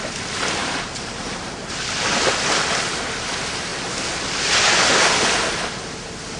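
Waves washing in, a rushing noise that swells and fades about every two and a half seconds, loudest about four and a half seconds in.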